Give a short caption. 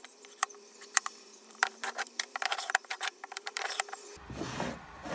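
Cardboard cartons and packaging handled and opened by hand: rustling and scraping with many light knocks and clicks.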